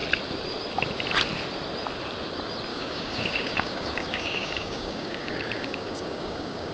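Steady outdoor background noise with small birds chirping faintly in short trills a few times, near the start and again around three and a half to four and a half seconds in.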